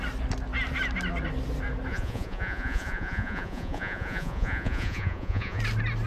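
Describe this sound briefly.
Chinstrap penguin colony calling.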